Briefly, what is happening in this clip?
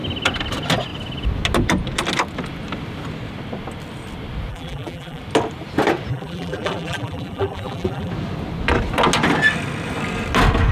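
Scattered clicks, knocks and metallic clatter of a Ford Bronco's rear slide-out camp kitchen being set up: a drawer sliding out and a stainless steel table folding down.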